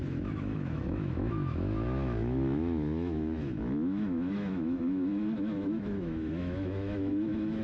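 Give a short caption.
Motocross bike's engine heard from on board, running hard and rising and falling in pitch again and again as the rider accelerates, shifts and backs off around the track.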